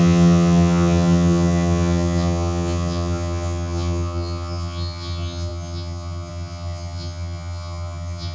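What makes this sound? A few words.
engine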